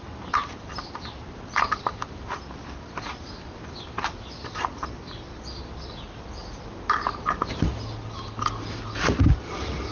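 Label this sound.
clicks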